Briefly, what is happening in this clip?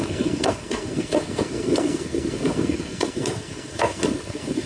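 Carrot being grated with a small handheld plastic grater on a plastic cutting board.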